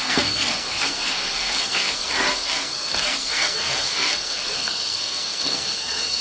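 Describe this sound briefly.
Insects trilling steadily in one high, unbroken tone.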